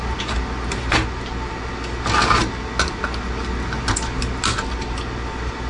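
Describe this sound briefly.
Diagonal cutters snipping wires off a CB radio's circuit board: a run of short, sharp, irregular clicks.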